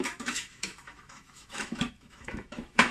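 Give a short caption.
Sheet-metal amplifier screening can clattering against the plastic speaker cabinet as it is lowered and seated by hand: a series of light metallic clicks and knocks.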